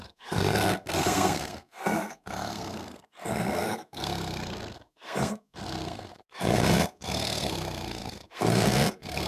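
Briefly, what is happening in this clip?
Big cats roaring and growling in short, repeated bursts.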